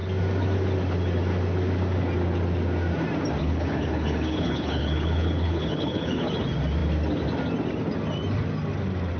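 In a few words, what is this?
bulldozer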